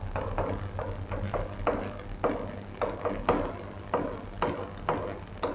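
Chalk writing on a blackboard: quick irregular taps and short scratches as each stroke lands, about three a second, over a low steady hum.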